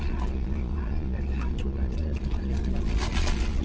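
Steady low hum of a car idling, heard from inside the cabin.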